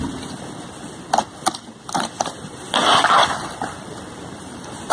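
Slime mixed with crumbled floral foam being squeezed and stretched by hand: a few scattered crunches and pops, with a longer crackling squish about two and a half seconds in.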